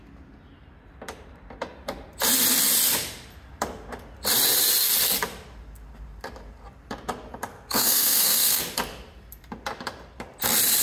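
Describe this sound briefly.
A cordless power driver spinning out the small 10 mm screws that hold the car's plastic undertray.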